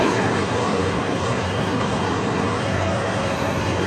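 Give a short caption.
Hoover WindTunnel upright vacuum cleaner running loud on carpet, its motor whine steady but bending in pitch now and then as the head is moved and the airflow changes.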